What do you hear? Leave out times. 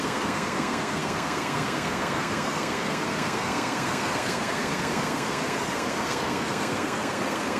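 Steady rush of river water running over rocks and shallow rapids.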